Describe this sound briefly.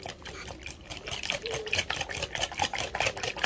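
Small wire whisk beating a thick cream, milk and egg quiche filling in a glass bowl.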